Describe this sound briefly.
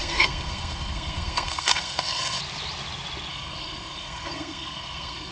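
Metal camp cookware being handled.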